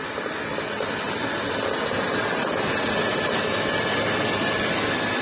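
ILIFE T20s robot vacuum running as it vacuums and mops: a steady whir of its fan and brushes with a faint high whine, growing louder as it drives closer.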